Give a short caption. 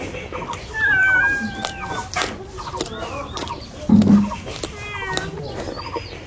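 Animal calls in the background.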